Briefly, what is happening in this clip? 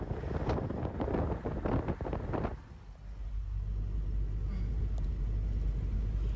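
Gusty wind buffeting the microphone.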